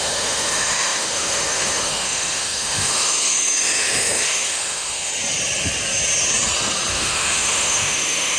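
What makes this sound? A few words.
vacuum cleaner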